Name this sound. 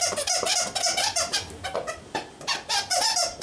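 squeaky toy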